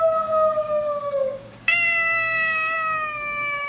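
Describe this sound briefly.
Domestic cat giving two long, drawn-out meows, each sliding slowly down in pitch.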